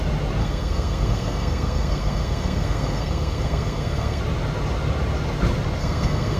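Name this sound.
peacock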